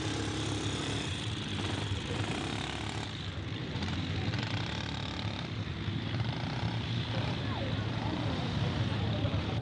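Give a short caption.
Quad bike engines running, a steady low hum.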